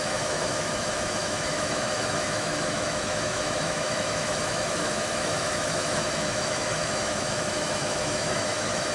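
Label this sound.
milling machine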